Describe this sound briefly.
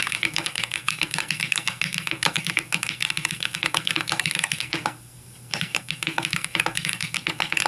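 Fast typing on a Cyberboard R3 mechanical keyboard with Krytox-lubed Holy Panda tactile switches and PBT keycaps: rapid, dense keystrokes.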